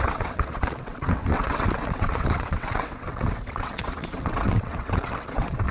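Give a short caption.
Downhill mountain bike ridden fast over a rough dirt trail: tyres on dirt and a constant clatter of knocks and rattles from the bike, with wind noise on the microphone.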